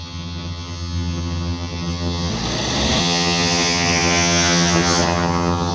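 Road traffic recorded on a phone: a car's engine and tyre noise growing louder as it approaches, loudest about three and a half to four and a half seconds in.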